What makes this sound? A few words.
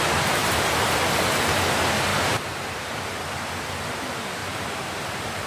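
stream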